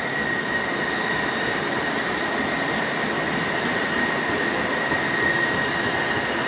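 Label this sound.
tram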